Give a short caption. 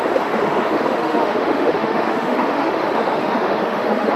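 Shallow stream running steadily over a rock bed, gurgling through small pools and cascades.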